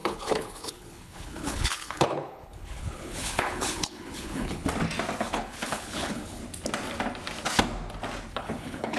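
Scattered knocks, clicks and rattles from a TV on an articulating wall mount and its cables being handled and adjusted, with a sharp knock about one and a half seconds in and another near the end.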